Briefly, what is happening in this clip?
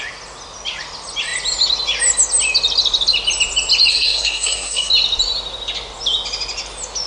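Wild birds singing in woodland: several overlapping high-pitched songs, trills and chirps, with short pauses between phrases.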